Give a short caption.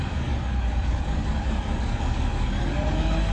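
Peterbilt front-loader garbage truck with a Maxon body, its diesel engine idling steadily while the hydraulic arms work a dumpster.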